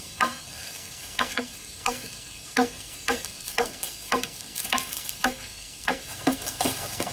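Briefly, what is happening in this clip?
Machete blade striking green bamboo poles, chopping notches into the tubes in a long run of sharp knocks.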